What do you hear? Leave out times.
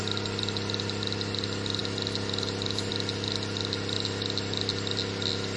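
A heavy wrecker tow truck's engine drones steadily at an even low pitch while it winches a sunken car out of a pond.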